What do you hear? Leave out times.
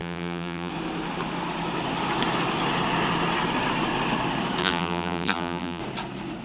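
Heavily loaded dump trucks driving past on a gravel road.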